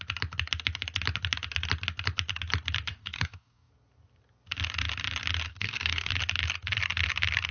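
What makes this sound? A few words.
mechanical keyboard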